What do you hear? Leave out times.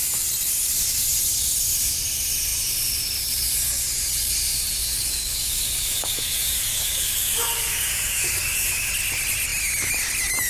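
Electric arc between graphite electrodes fed 36 volts from three wired lead-acid batteries, a loud hiss with a high squealing tone.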